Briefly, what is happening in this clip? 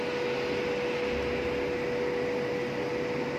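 Steady electric hum of a home stair lift's machinery: one constant high tone over an even hiss, unchanging throughout.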